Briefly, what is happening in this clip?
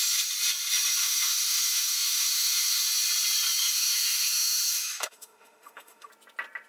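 Metal lathe running with a carbide turning tool cutting the spinning rod: a steady high-pitched hiss and whine.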